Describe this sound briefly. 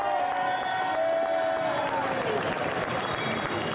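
Busy din of a convention hall full of volleyball courts: balls being hit and bouncing on the floors over many overlapping voices.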